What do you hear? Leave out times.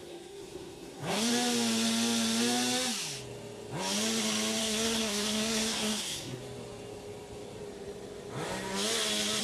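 High-reach pole chainsaw run in five bursts while cutting tree branches. Each burst rises in pitch as the saw spins up, holds steady, and falls off as it stops.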